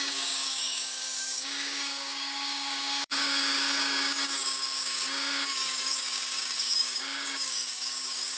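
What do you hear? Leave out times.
High-speed rotary tool with a small cutoff wheel cutting a slot into thin-walled brass tubing: a steady motor whine under the gritty noise of the cut.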